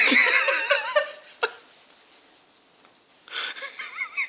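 Dog making warbling, whining vocal sounds with a wavering pitch: a loud one of about a second right at the start, then a second, quieter one from about three and a half seconds in.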